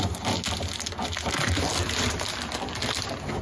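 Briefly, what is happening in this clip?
Black plastic garbage bag rustling and crackling irregularly as it is pulled and tucked over the rim of a dust collector barrel under a bungee cord.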